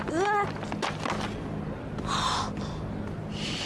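A person's short wordless vocal sound, rising then falling in pitch, with a few sharp clicks, followed by two breathy gasps, over a low steady hum.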